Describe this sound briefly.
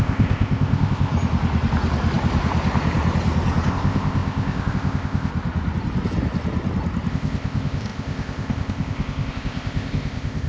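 Vehicle engine running steadily close by: a low, evenly pulsing rumble.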